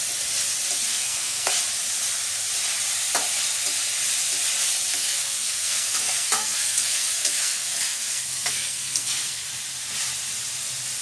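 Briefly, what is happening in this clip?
Diced pork sizzling as it fries in oil in a steel wok, stirred with a metal spatula that scrapes and clinks against the pan several times.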